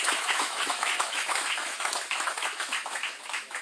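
Crowd applauding, many hands clapping at once, thinning out near the end.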